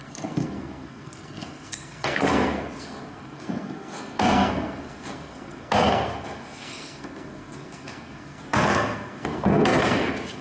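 Wood chisel cutting into the softwood of a door stile to recess a mortice lock's face plate: five loud, sharp cuts a second or two apart, each trailing off briefly, with a couple of softer ones.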